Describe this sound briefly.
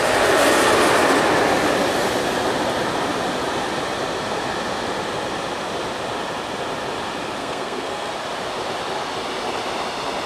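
High-speed container freight train passing through a station at speed.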